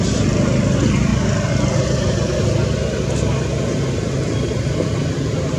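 Steady low rumble of a motor vehicle running, over an even outdoor hiss.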